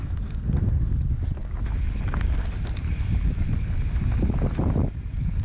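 Wind rumbling on a helmet-mounted action camera's microphone as a mountain bike rolls down a dirt trail, with scattered rattles and knocks from the bike going over bumps.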